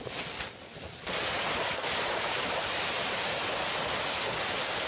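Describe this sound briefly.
CNC plasma cutter cutting steel plate.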